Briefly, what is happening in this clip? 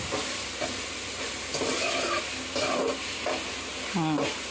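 Chopped tomatoes, onions and green chillies sizzling steadily in oil in an aluminium kadai, while a metal spatula scrapes and clacks against the pan in irregular strokes.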